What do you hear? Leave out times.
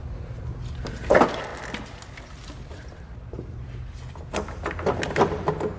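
Clicks, knocks and rattling of plastic and rubber parts as spark plug wires and hoses are worked loose and pulled off the engine.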